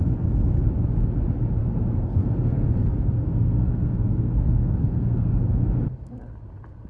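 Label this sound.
wind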